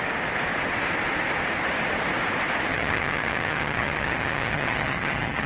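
Steady hiss of rain falling, with gusts of wind buffeting the microphone near the end.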